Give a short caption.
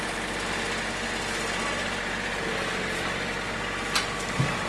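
John Deere compact tractor's diesel engine running steadily while it carries saw logs on its front loader forks.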